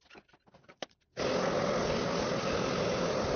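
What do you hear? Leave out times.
Handheld hair dryer blowing hot air, a steady rushing whir with a hum, after a quiet start with faint handling noises.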